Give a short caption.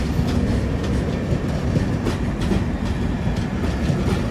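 Long passenger train of red LHB coaches passing on the near track: a steady rumble of wheels on the rails, with a continual clickety-clack of clicks running through it.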